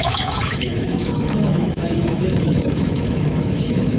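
Thin stream of tap water trickling steadily into a stainless steel bowl in a sink.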